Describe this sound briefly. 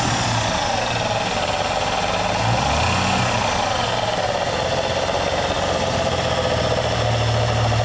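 Ford Thunderbird SC's supercharged 3.8-litre V6 idling.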